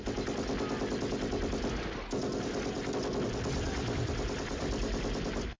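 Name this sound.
rattle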